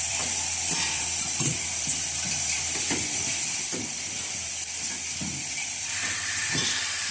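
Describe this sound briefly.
Automatic wire-hook welding machine running.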